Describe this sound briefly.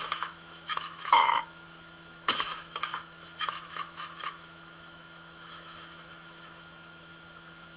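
A parrot and a cat squabbling at close quarters.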